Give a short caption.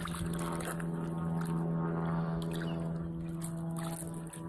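A dog splashing and pawing in shallow water at a gravel stream edge, with short scattered splashes and stone scrapes, over a steady low hum with overtones from an unseen source.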